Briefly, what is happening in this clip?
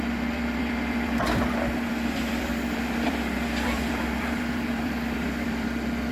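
HSM 208F forwarder's diesel engine running at a steady hum while its crane loads logs, with five wooden knocks as logs strike one another and the load bunk.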